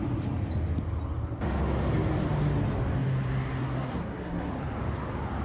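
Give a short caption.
Road traffic passing close by.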